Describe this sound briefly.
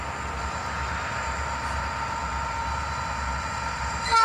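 Diesel locomotives of an intermodal freight train, a Canadian Pacific SD60 leading an IC&E SD40-2, approaching with their engines running steadily.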